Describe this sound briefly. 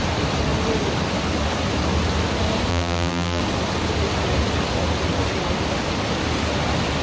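Heavy rain falling steadily on a wet street, a constant even hiss with no let-up.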